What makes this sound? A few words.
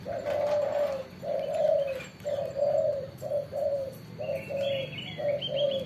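dove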